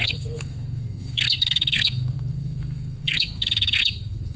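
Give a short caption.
Female prenjak calling.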